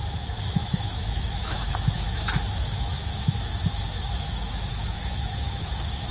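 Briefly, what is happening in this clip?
Steady high-pitched insect drone, with a low rumble underneath and a few faint ticks.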